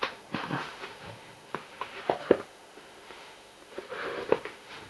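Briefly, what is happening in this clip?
Hands handling stiff cardboard album boxes: irregular taps, knocks and rustling as the boxes are touched, moved and set down.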